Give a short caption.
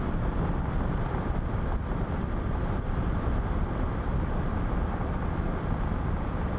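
Flexwing microlight trike in steady cruising flight: the pusher engine and propeller drone evenly under a loud, unbroken rush of wind on a wing-mounted camera.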